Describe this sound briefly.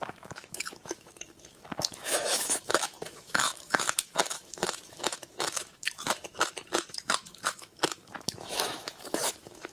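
Close-miked biting and chewing of a large dumpling with minced-meat filling.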